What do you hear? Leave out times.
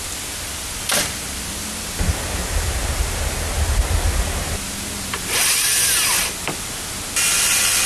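Power drill running in two bursts.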